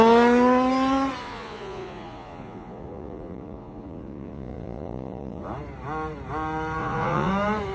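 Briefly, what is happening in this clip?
1/5-scale FG Formula One RC car's small two-stroke petrol engine running at high revs, its pitch climbing steadily after a few quick throttle blips. It fades as the car moves away.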